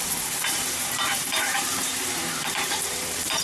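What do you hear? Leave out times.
Flour-coated pieces frying in hot oil in an aluminium wok, sizzling, while a metal spatula clicks and scrapes against the wok as they are turned.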